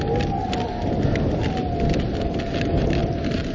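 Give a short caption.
Dog sled moving over snow: a steady crackling hiss of runners and the moving team, with a thin high whine holding steady through it.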